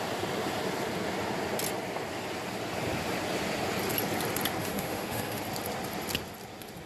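Steady rush of river water, with a few light clicks and rattles of pebbles in the second half as a freshly caught trout flops on the stones.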